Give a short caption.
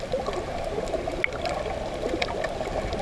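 Underwater ambience picked up by a submerged camera while snorkeling: a steady, muffled rush of water with scattered sharp clicks.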